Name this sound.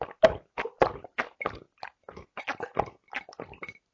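drinking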